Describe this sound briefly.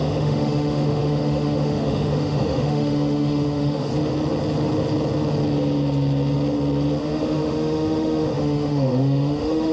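2014 Polaris RZR 570 side-by-side's single-cylinder engine running as it drives a rough lane, heard from inside the cab.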